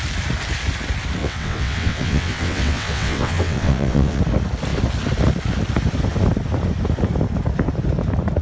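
Wind buffeting the microphone outside a Mitsubishi L200 pickup driving over rough ground, over a low rumble with many irregular knocks and bumps.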